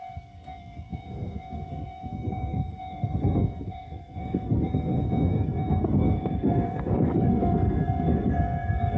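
Freight train hauled by an EF210 electric locomotive approaching a level crossing, its rumble on the rails growing steadily louder. Over it, the crossing's warning bell gives a steady ringing tone.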